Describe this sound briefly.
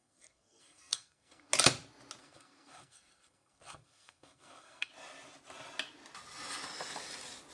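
Wooden and metal workshop parts being handled.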